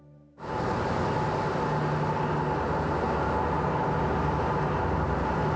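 Steady noise aboard a ship under way on a choppy sea: engine drone mixed with wind and water rushing past the hull. It cuts in abruptly just under half a second in and then holds level.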